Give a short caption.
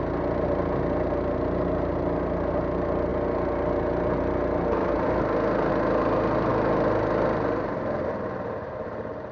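Small boat's outboard motor running steadily under way.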